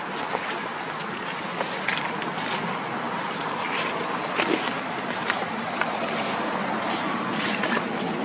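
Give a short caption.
Outdoor insect drone holding one steady high pitch over an even background hiss, with scattered faint ticks and rustles.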